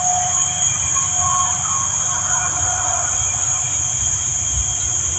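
Crickets chirring in a steady night chorus, a continuous high-pitched trill. Fainter tones come and go lower down, over a low rumble.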